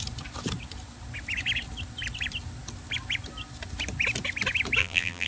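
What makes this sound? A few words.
duckling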